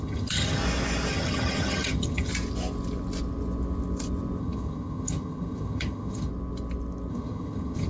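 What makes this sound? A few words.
torch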